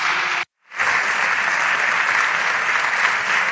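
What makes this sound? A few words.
applause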